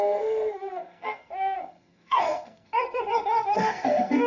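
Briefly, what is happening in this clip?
Baby laughing in repeated high-pitched bursts.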